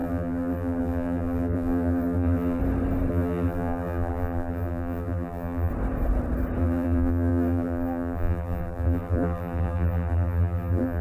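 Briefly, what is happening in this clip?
Sport bike engine running while riding at steady city speed.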